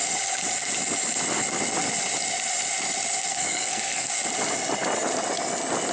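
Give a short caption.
Sausages frying on a petrol-fuelled Coleman dual-fuel camp stove: the pressurised burner hisses steadily under the pan, with the fat sizzling and crackling.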